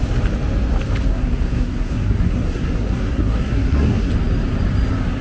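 Busy city street traffic: cars passing with a steady low rumble.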